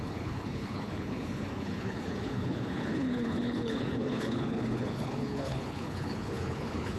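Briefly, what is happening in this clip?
Busy street traffic: motorcycle and car engines passing.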